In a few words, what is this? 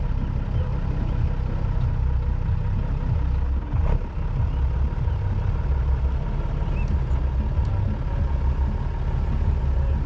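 truck engine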